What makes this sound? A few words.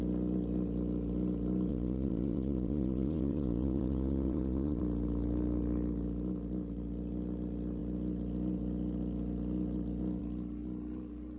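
motorcycle exhaust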